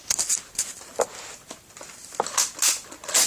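A string of sharp clicks and clatters, spaced unevenly over a few seconds, staged as a gun being loaded.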